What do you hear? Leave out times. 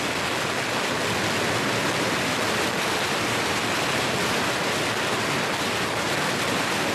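Dense firecracker barrage going off without pause, the bangs so fast that they merge into one continuous loud crackling hiss.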